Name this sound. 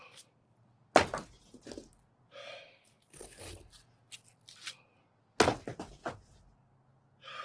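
sledgehammer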